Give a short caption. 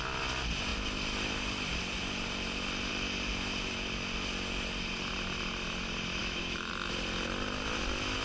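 A 450-class dirt bike's single-cylinder engine running while riding, its pitch rising and falling as the throttle is opened and closed, with several strong rev-ups. Wind buffets the helmet-mounted microphone throughout.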